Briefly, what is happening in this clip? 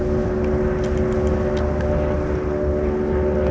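A steady engine drone holding several unchanging tones over a low rumble, with a few faint ticks.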